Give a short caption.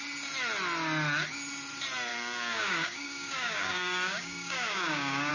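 Handheld rotary tool carving dry deadwood.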